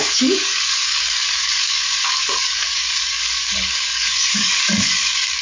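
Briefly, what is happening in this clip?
Diced tomato sizzling steadily in hot olive oil with sautéed onion, stirred in the pot with a silicone spatula.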